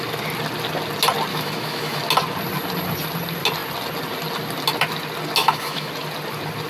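A metal spoon clinking against a stainless steel pan while stirring vegetables and fish in broth: about six sharp, short-ringing taps, irregularly spaced, over a steady low hum.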